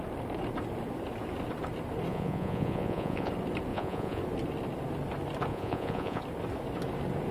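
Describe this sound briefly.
Car being driven along a road, heard from inside the cabin: steady engine hum and tyre noise, the engine note swelling and easing a little now and then.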